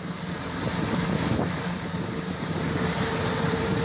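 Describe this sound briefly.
Small motorboat's engine running steadily under way: a steady hum under the rush of water along the hull and wind on the microphone.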